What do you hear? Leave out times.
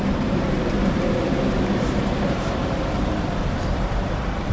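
Steady vehicle engine and road rumble, with a couple of brief knocks.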